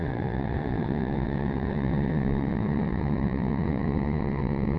Lippstadt, Deutschland - Lippstadt, old water tower, sound and light installation
Inside the old water tower of Lippstadt. The sound of an installation by Jan Peter Sonntag, that is part of the light promenade Lippstadt. In the background voices of first visitors and the artist.
soundmap d - social ambiences, topographic field recordings and art spaces
Lippstadt, Germany, December 2012